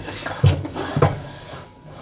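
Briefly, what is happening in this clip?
A direct-drive washer's cast gear case being pushed down onto its mounting legs, giving a handful of separate knocks and clunks.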